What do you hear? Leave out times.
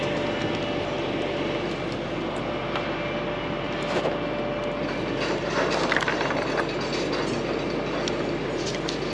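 Steel lifting chain and hook clinking and knocking against timber roof trusses as they are handled, with wood knocks in between, over a steady machine drone.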